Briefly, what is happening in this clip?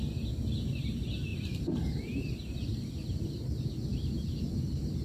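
Wind rumbling on the microphone, with faint bird chirps in the background.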